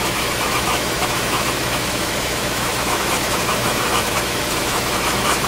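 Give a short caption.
A cotton swab rubbing over graphite-toned drawing paper to blend the graphite, making a faint scratchy rubbing in irregular strokes.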